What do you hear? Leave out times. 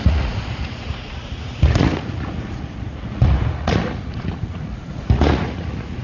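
Aerial fireworks display.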